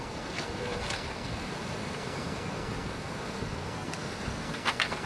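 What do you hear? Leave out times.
Surf breaking on a rocky shore, with wind buffeting the microphone.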